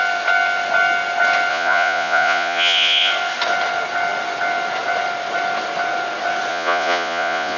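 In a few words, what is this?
level crossing bell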